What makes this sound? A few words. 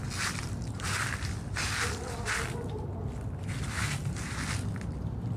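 footsteps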